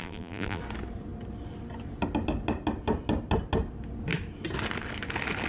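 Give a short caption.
Metal wire whisk beating a thick mayonnaise dressing in a ceramic bowl: fast, steady clinking and scraping of the wires against the bowl.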